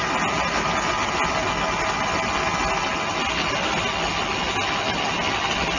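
A 200 W pulsed fiber laser cleaning machine at work, a steady hum and hiss with a few faint high tones while the beam scans across the part.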